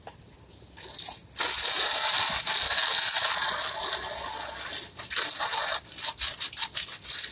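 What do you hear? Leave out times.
Garden hose spray hissing as water is sprayed onto white plastic chairs to wash them.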